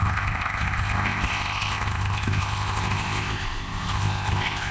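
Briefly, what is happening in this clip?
Swaraj 744 FE tractor's three-cylinder diesel engine running steadily under heavy load while hauling a trolley loaded with sand.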